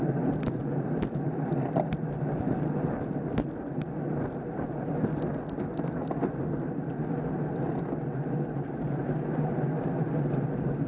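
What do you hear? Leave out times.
Steady rumble of wind and road noise on a camera riding with a pack of road-racing bicycles, with scattered small clicks and rattles.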